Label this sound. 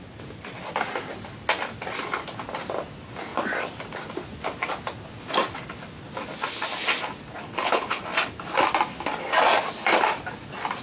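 packaging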